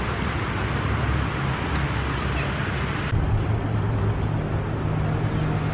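City traffic noise, a steady hum of road traffic. A little over halfway through it switches abruptly to a busier street scene with cars going by close at hand.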